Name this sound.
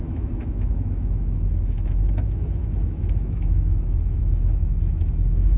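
car engine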